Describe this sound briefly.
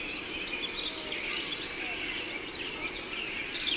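Many birds chirping and singing together, a continuous chorus of short high calls overlapping throughout, with a faint steady low hum beneath.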